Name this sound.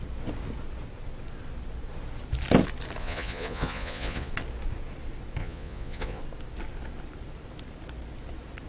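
plastic wrapper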